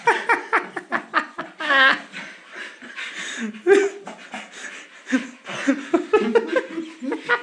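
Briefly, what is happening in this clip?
A small dog making many short vocal noises as it wriggles and rolls on its back on carpet, mixed with a person laughing.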